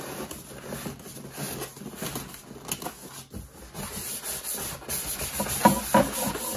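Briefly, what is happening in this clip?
Cardboard box and white packaging scraping and rustling as a boxed monitor is worked out of its carton.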